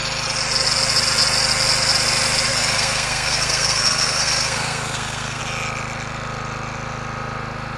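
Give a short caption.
Honda GX single-cylinder petrol engine driving a generator, running at steady speed.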